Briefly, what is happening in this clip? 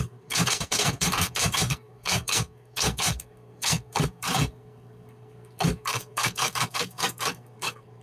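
A 1960s Smith-Corona electric typewriter being typed on.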